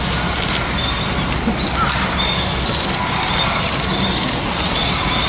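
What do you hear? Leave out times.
Outdoor birdsong: runs of quick, high chirps from small birds.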